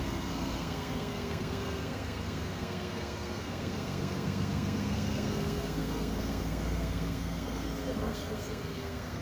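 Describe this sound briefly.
City bus engine and drivetrain heard from inside the passenger cabin while it drives in traffic, a steady low rumble whose pitch rises and falls as the bus speeds up and slows.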